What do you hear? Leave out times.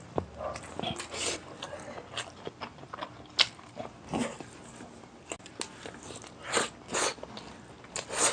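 Close-up mouth sounds of a person eating rice and beef kaldereta by hand: wet chewing and sharp lip smacks, coming irregularly.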